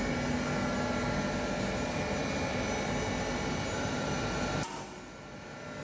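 Electric grinding mill for cocoa-shell powder running, a loud steady machine noise with several steady tones. About four and a half seconds in it drops to a quieter, thinner noise, then cuts off abruptly.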